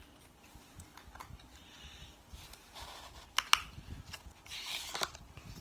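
Handling noise: scattered light clicks, taps and brief rustles of objects being moved about on a desk, with a quick pair of sharp clicks a little past the middle.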